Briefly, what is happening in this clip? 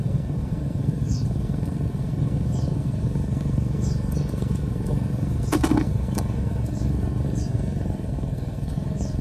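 A steady low motor drone.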